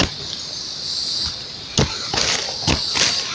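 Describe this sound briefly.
Digging by hand in loose soil around a wild yam's roots: scattered small clicks, crunches and scrapes of earth and roots being pulled loose.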